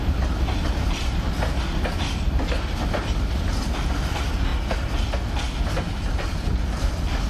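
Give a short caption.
Freight hopper wagons rolling past on the rails: a steady loud rumble of wheels on track, with a rapid, irregular clatter of wheel clicks.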